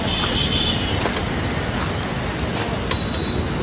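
Steady outdoor background noise with no clear source, a faint high squeal for about the first second, and a single short click about three seconds in.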